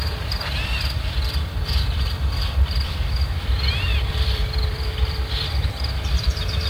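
Outdoor ambience: faint insects chirping in short high pulses, with two short high chirps about a second and three and a half seconds in, over a steady low rumble.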